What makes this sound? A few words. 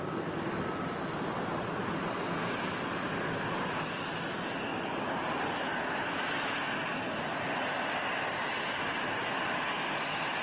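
jet engine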